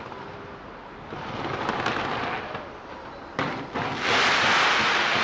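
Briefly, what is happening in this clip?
Skyscraper New Year fireworks: a few separate sharp bangs over a steady background rush.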